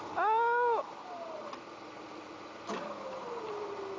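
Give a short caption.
Electric winch motor whining as it pulls a stuck Jeep Grand Cherokee.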